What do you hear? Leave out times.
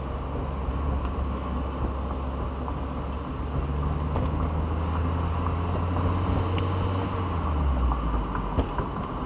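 Convertible driving with its top down at low town speed: engine hum with tyre and wind noise, the low engine note dropping and rising a few times as the car slows and speeds up.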